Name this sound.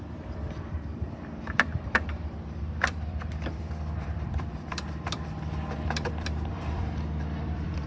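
lawn mower parts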